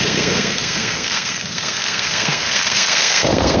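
Rain and wind on a cuben-fibre tarp shelter: a steady even hiss of weather on the fabric. Near the end, gusts buffet the microphone with a louder low rumble.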